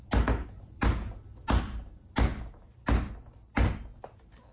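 A motorcycle rear wheel with a new tire mounted being bounced on the floor, six thuds about one and a half a second. The bounces are meant to help the squished tire bead break loose so that it will seat on the rim.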